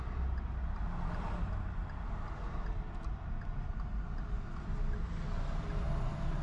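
Pickup truck driving at road speed: a steady low rumble of engine and tyres with even road noise above it.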